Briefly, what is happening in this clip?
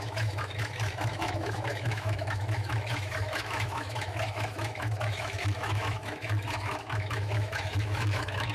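Cement mixer running steadily with a low hum, its turning drum churning clothes in soapy water, which sloshes and splashes out of the mouth, with a rattle.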